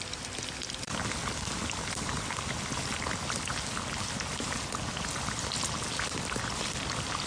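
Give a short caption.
Chips cooking in a pot over a campfire: a steady bubbling hiss with frequent sharp pops and crackles.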